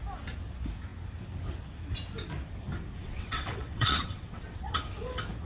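Insect chirping in short, high-pitched pulses, about two a second, steady throughout. A single knock about four seconds in, with faint children's voices now and then.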